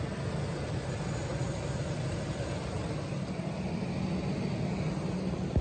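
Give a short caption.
Ford 5.4-litre V8 idling steadily with the newly replaced alternator fitted, heard close up in the open engine bay.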